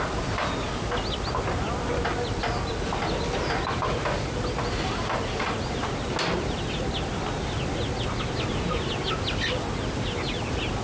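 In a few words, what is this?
shed knocking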